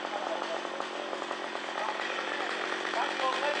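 A small engine running at a steady speed, with a fast, even rattle.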